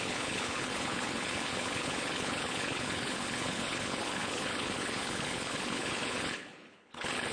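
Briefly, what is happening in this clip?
Pneumatic impact wrench hammering on the lower ball joint nut of a pickup's front steering knuckle.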